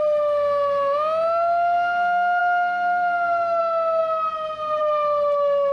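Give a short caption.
A siren wailing.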